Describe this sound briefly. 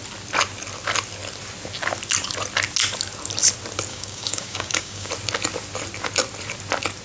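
Close-miked chewing and mouth sounds of a person eating steamed momo dumplings with chutney: many short, irregular wet clicks and smacks of biting and chewing.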